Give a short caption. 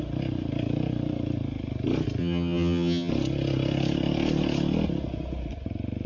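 Off-road dirt bike engine running under load, its revs rising and falling repeatedly with the throttle.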